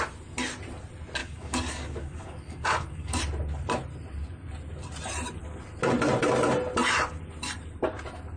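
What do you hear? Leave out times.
Steel spatula scraping and clinking against a metal wok while stirring macaroni through tomato masala, in quick irregular strokes.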